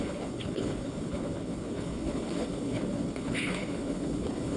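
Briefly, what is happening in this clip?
Sparse small clicks and taps as a Nokia Lumia 900 smartphone is handled and pried apart with small tools on a table: four or so sharp clicks, two of them close together, with a short soft hiss in between.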